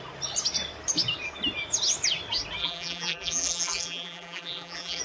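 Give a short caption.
Many birds chirping and trilling in quick, overlapping calls over the steady rush of a babbling river, with a few low rumbles.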